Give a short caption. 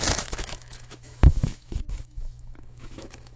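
Clear plastic packaging bags crinkling and rustling as they are handled.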